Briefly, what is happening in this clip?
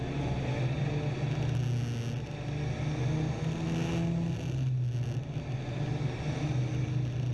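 Nissan Skyline R32's turbocharged RB straight-six heard from inside the cabin under racing load, holding high revs with gear changes.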